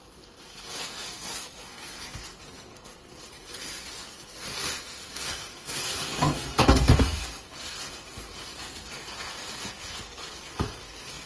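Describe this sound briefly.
Mackerel stew bubbling in a pot on the stove, the thick sauce popping and spitting in irregular patters.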